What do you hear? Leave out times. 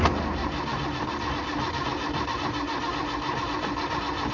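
Toyota Corolla KE36's engine being cranked over by its starter motor in a fast, even rhythm, not yet catching, on a first start after eight years standing.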